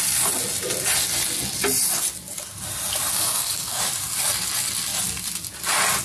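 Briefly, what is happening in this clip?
A thin vegetable-filled crepe sizzling lightly in an oiled non-stick frying pan, with a spatula scraping and tapping the pan in short, irregular strokes as the crepe is rolled up.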